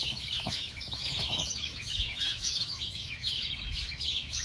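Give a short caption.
Small birds chirping continuously, a dense chatter of many short high chirps.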